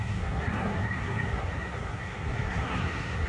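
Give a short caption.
Jet airliner on its landing approach flying past low: a steady low engine rumble with a thin high whine over it.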